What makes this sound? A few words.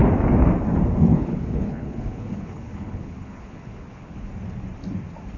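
thunder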